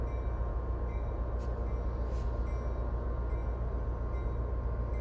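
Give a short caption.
Train running.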